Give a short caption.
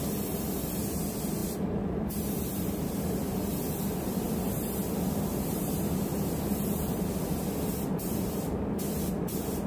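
Gravity-feed spray gun hissing as it lays a thin colour coat of paint.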